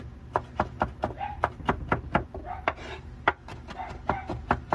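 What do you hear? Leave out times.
Kitchen knife mincing garlic on a wooden cutting board.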